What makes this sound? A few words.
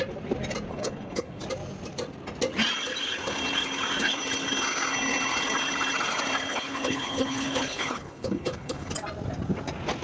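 power tool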